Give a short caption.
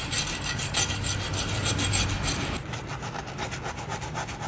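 Top piston ring's end being filed by hand with a flat file.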